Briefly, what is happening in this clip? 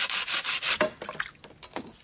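A wooden stake being hammered.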